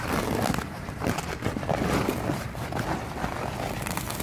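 Andek Cocoon 111 peelable spray coating being peeled and handled off a car's hood: irregular rustling and crackling, with two sharp clicks in the first second and a half.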